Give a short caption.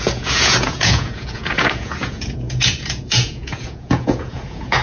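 Olympia de Luxe manual typewriter being typed on: quick runs of key strikes with short pauses.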